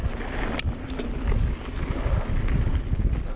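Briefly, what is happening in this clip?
Wind buffeting the microphone over a low, fluttering rumble from a Specialized StumpJumper mountain bike rolling along a dirt trail.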